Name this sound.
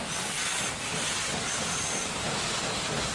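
steam locomotive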